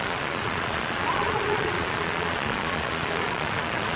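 Steady rushing outdoor ambient noise, with a few faint, distant voice-like sounds rising and falling about a second in and again near the end.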